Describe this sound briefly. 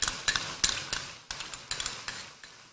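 Metal spoon clinking and scraping against a pan as yogurt is added to cooking minced beef and stirred in, over a sizzle that fades away.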